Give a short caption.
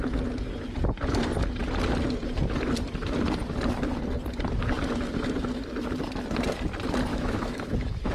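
YT Capra enduro mountain bike ridden fast down a rocky downhill trail: tyres rolling over rock and dirt, with constant rattling and many sharp knocks as the bike hits rocks, and wind rumbling on the camera's microphone.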